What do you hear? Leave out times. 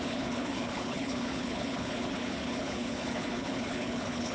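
A motorised stainless steel machine running with a steady, unbroken hum.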